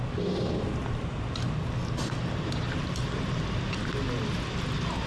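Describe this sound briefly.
Steady low rumble of room noise, with scattered sharp clicks of chopsticks against plastic bowls as noodles are mixed.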